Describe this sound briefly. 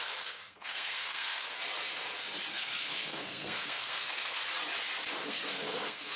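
Compressed-air blow gun blasting dust off a push mower's engine and deck: a loud steady hiss of air in two long blasts.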